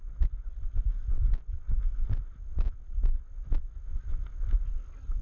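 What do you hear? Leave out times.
Audio from a GoPro mounted on a running Bernese Mountain Dog's back: a heavy low rumble of wind and the mount jostling.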